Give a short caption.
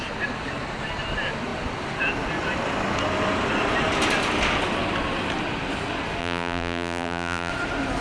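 Street ambience at a bus terminal.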